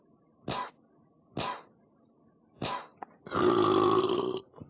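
A person's non-speech vocal sounds, burp- or cough-like, heard on an old cassette recording: four short bursts roughly a second apart, then a longer, louder voiced one about three and a half seconds in.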